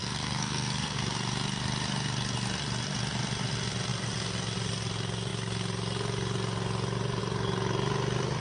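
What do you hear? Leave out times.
John Deere 318 garden tractor, repowered with a 20 horsepower Honda engine, running steadily while pushing dirt with its front blade.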